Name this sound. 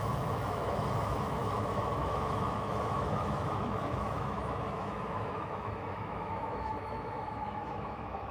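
train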